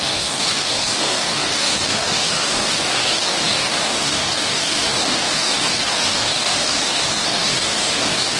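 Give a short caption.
Waterfall pouring down a rock face, heard up close as a steady rushing hiss of falling water.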